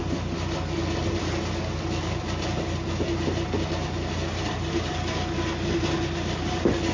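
Steady low motor or engine hum with a wavering tone over it, and a single sharp knock near the end.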